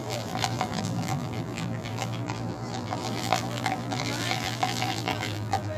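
Runny, watery slime being stirred in a container: irregular light clicks and scrapes over a faint steady hum.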